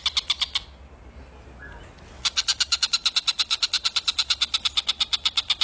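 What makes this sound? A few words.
dollarbird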